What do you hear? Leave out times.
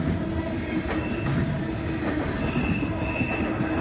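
Norfolk Southern intermodal freight train passing close by.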